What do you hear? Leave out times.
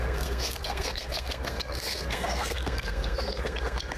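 Close-miked eating of crab and shrimp: rapid crackling and clicking of shells being cracked and chewed, over a steady low hum.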